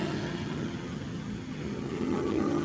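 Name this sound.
vehicle engine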